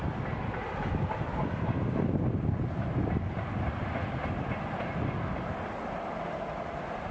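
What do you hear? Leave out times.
Long freight train of tank wagons rolling along broad-gauge track, a steady rumble of wheels on rail with some clatter.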